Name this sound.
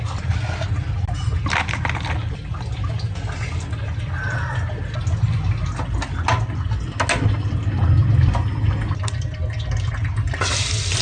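knife chopping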